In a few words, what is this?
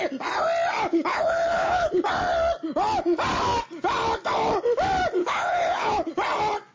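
human voice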